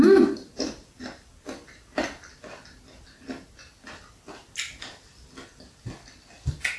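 A short rising 'mm' from the eater, then irregular crisp crunches and clicks of chewing raw mango close to the microphone.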